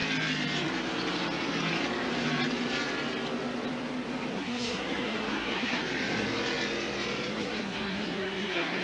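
NASCAR Winston Cup stock cars' V8 engines running at racing speed on a road course, several cars overlapping, their engine pitch rising and falling as they brake and accelerate through the corners.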